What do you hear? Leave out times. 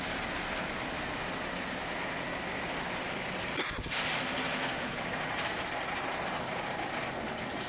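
Automatic car wash running.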